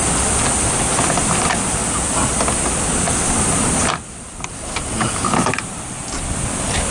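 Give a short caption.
Small hand ratchet clicking in quick runs as the door mirror's mounting nuts are backed off, over a steady high hiss.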